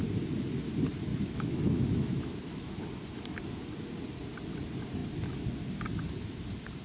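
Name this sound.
thunder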